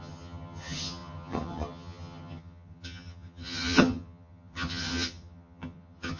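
A steel kitchen knife drawn through a handheld pull-through knife sharpener: a few separate scraping strokes of the blade through the slot, with a sharp click on one of them.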